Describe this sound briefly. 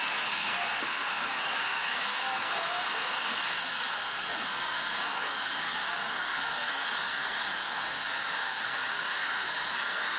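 Steam hissing steadily from LNER Class Y7 0-4-0T tank engine No. 985, with no exhaust beat.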